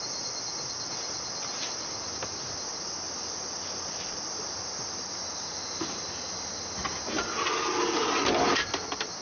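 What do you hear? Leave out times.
Hinged wooden fold-down table being worked.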